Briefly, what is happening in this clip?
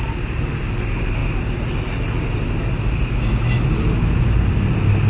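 Vehicle engines idling in the street with a steady low hum.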